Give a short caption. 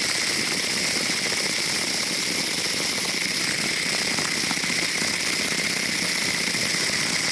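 Tumbler running steadily, polishing a silver coin in wet media: a constant mechanical whirring rattle that does not change.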